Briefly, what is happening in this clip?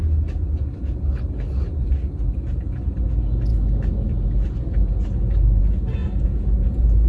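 Steady low rumble of a car's idling engine heard inside the cabin, with faint clicks of a hard-shell taco being chewed.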